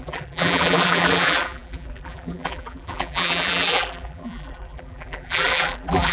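Cordless DeWalt driver spinning valve-cover bolts on a GM 2.4 Ecotec engine in three short runs, each about a second. The last run is the longest, and its motor pitch shifts as it goes. The bolts are only being run down partway as a time-saver, to be finished by hand.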